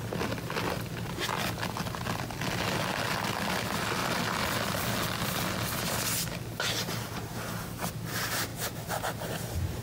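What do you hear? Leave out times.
Powdered scouring cleanser (Ajax and Comet) being crumbled and raked by hand in a plastic tub: faint, irregular soft crunching and rustling of packed powder breaking up, with scattered crisp clicks.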